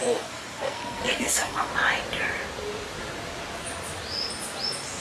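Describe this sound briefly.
Bird chirping outdoors.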